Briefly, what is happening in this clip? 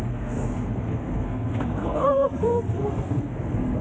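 Wind buffeting the microphone over the steady rumble of a spinning wild-mouse coaster car running along its steel track, heard from inside the moving car.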